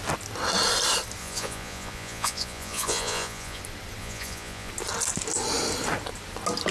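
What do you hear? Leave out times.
A ladle clinking and scraping in a stainless steel pot while stew broth drips and splashes into a stainless steel bowl.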